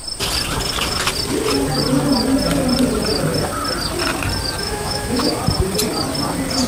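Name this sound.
chirping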